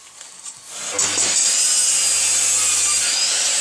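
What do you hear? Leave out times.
DeWalt miter saw running and cutting through pine boards, a steady loud whine of motor and blade in wood.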